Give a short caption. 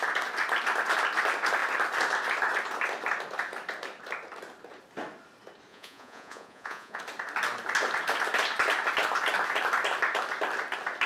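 Audience applauding in two rounds.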